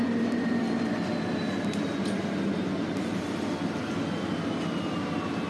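Inside a 2019 NovaBus LFS Hybrid bus: steady road and drivetrain rumble, with the electric hybrid drive's high whine falling slowly in pitch as the bus slows.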